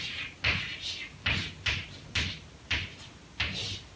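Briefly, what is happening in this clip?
Chalk tapping and scratching on a chalkboard as a formula is written.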